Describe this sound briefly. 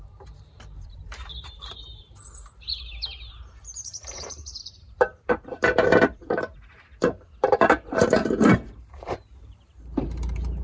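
Small birds chirping in short high calls, heard several times.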